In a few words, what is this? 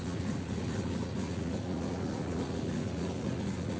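race car engine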